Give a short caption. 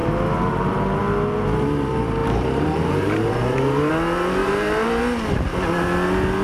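2005 Yamaha YZF-R6's inline-four engine accelerating through the gears.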